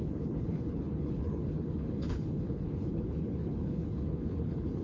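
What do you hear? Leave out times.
Steady, low cabin roar of an Airbus A320-216 in flight: its CFM56 turbofans and the airflow over the fuselage, heard from inside the cabin behind the wing.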